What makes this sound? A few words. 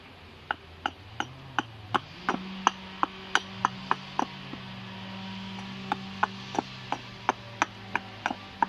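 axe chopping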